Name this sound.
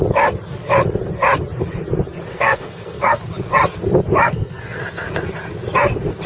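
dog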